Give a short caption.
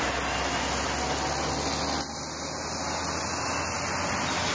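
Steady road traffic noise from the overpass, a truck among it, over a low steady diesel engine rumble from the approaching locomotive.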